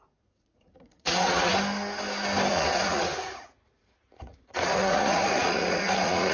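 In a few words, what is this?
hand blender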